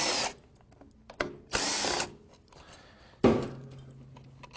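A power driver backs out transmission valve body bolts in two short bursts, one at the start and one near two seconds in. About three and a half seconds in there is a single sharp knock with a brief ringing tail.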